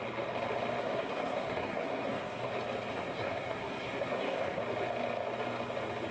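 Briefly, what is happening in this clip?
Tap spinning in a machine spindle, hobbing teeth into a threaded bolt pressed against it.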